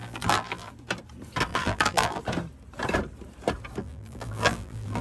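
Household items being shifted and rummaged through in a box: irregular knocks, clatters and rustles, with a louder scrape about four and a half seconds in, over a steady low hum.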